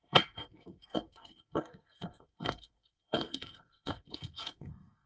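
Gloved hands patting and pressing a raw ground beef and pork meatloaf into a squared loaf on a metal tray: a dozen or so short, wet pats and squishes, stopping about four and a half seconds in.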